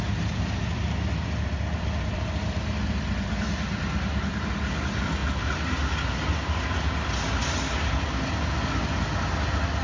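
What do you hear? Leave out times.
Diesel-electric freight locomotives passing with their engines running in a steady low drone.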